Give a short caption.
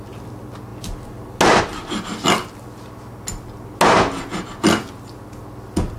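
Meat cleaver chopping raw chicken on a plastic cutting board.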